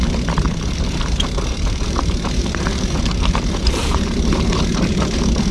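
Norfolk Southern intermodal freight train rolling past close by, its flatcars' wheels making a steady low rumble on the rails with scattered short clicks.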